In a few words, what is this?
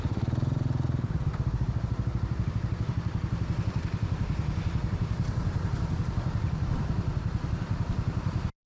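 motorcycle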